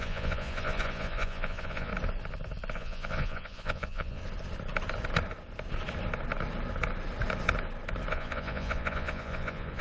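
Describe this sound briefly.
Mountain bike descending a rough, rocky trail: a steady rush of wind on the camera microphone with tyres rolling and the bike rattling over the ground.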